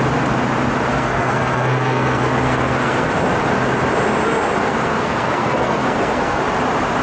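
Robinson R44 Raven helicopter flying overhead: steady rotor and piston-engine noise, with a low hum in it that fades out about halfway through.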